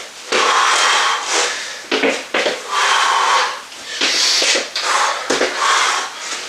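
A person breathing heavily during lunges and squats, four long drawn-out breaths, with a few sharp thuds of trainers landing on a wooden floor.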